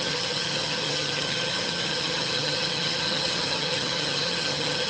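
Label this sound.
vacuum cleaner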